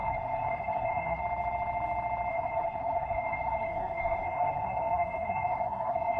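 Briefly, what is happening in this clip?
Station departure bell ringing steadily at two pitches.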